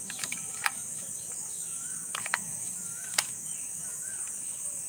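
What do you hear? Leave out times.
A steady high-pitched insect drone, with scattered sharp clicks and knocks of hard plastic toy parts being handled as battery covers are opened and AA batteries fitted into a toy remote-control airliner.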